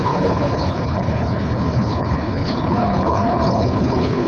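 Steam-outline Hudswell Clarke diesel-hydraulic miniature locomotive moving slowly off a turntable, its engine giving a steady low rumble. A short wavering high tone sounds about three seconds in.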